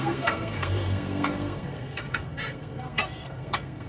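Metal spatula and knife clinking and scraping on a large flat steel griddle (tawa), about ten sharp irregular strikes over the steady sizzle of meat frying.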